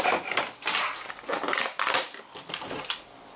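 Plastic and cardboard toy packaging being opened and handled: a busy run of crinkles, clicks and small knocks that dies down near the end.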